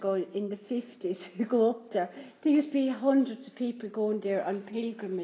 Tobar Íosa, Cahir Abbey, Co. Tipperary, Ireland - Mary Tobar Íosa
Mary from Cahir recalls her memories of the holy well Tobar Íosa near Cahir Abbey. Recording as part of the Sounding Lines Visual Art Project by Claire Halpin and Maree Hensey which intends to isolate and record unusual and everyday sounds of the River Suir in a visual way. Communities will experience a heightened awareness and reverence for the river as a unique historical, cultural and ecological natural resource. The artists will develop an interactive sound map of the River which will become a living document, bringing the visitor to unexpected yet familiar places.
21 March, 12:00